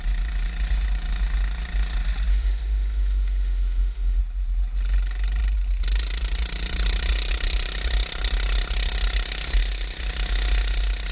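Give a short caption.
Junior sprint car engine running hard on a dirt oval, heard from a camera mounted in the car's cage, over a heavy constant low rumble.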